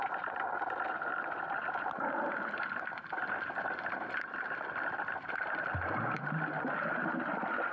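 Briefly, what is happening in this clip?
Muffled, steady water noise picked up by a camera held underwater.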